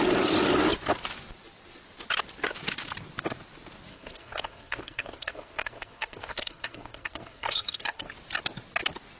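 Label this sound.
lathe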